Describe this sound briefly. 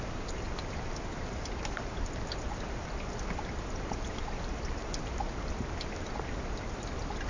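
A mountain stream flowing: a steady rush of water, with many small splashes and drips ticking over it.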